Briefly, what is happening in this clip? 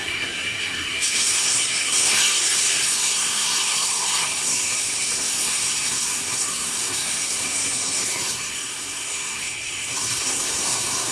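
Table saw blade cutting lengthwise through a thick wooden block.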